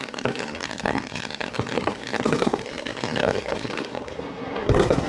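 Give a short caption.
A Dominator 'On Target' 200-gram consumer fireworks repeater cake firing its shots, a long string of sharp bangs from the tubes and the bursting multi-colored strobing peonies, with a hissing crackle between them.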